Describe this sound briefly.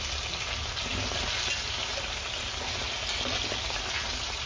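Potato wedges frying in hot oil in a stainless steel pan, giving a steady sizzle, with an occasional light knock.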